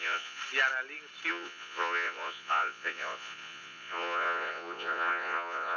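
A Spanish-language religious broadcast, Radio Maria, talking from the small speaker of a pocket FM/SCA receiver tuned to the 92 kHz subcarrier of an FM station, with a steady high hiss behind the voice.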